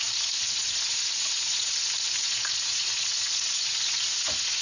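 Breaded chicken gizzards frying in hot grease in a skillet: a steady sizzle, with one soft knock about four and a half seconds in.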